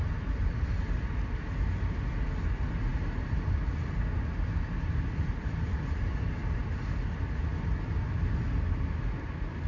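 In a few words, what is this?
vehicle engine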